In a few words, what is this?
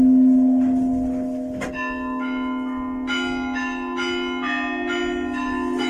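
church bell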